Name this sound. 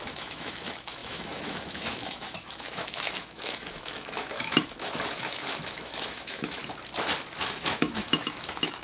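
plastic packaging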